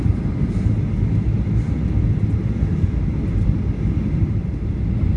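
Cabin noise of a Ryanair Boeing 737-800 heard from a window seat on the approach: a steady low rumble of engines and rushing air.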